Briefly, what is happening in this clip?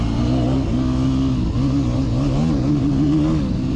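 Yamaha YZ250F dirt bike's single-cylinder four-stroke engine being ridden hard, heard from the rider's helmet camera.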